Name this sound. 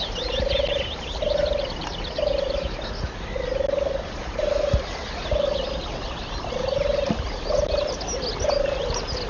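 frog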